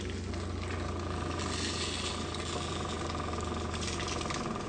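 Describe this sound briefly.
Whole tilapia sizzling in its juices on a foil-lined oven tray while being turned with a plastic spatula.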